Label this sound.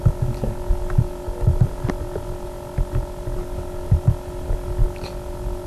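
electrical hum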